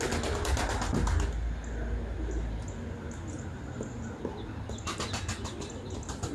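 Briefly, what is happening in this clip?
Woodpecker pecking at a hollow in a tree trunk.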